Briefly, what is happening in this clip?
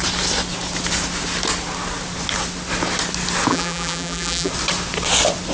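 Flat iron and comb being drawn through short hair: faint, scattered clicks and soft scratchy rustles over a steady low hum.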